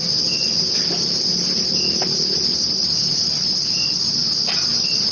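Chorus of insects, crickets or cicadas, keeping up a steady, unbroken high-pitched drone, over a low steady rumble.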